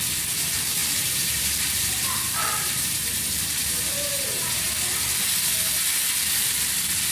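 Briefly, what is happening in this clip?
Pork steak sizzling in hot oil in a metal pan as it is seared and held with tongs.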